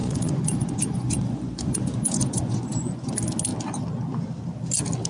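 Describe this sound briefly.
Metal tag and leash clip on a small dog's collar jingling as the dog squirms and rolls on the pavement: a scatter of light metallic clinks.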